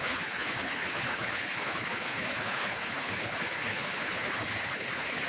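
A large waterfall in heavy flow, close by: a loud, steady rush of falling water.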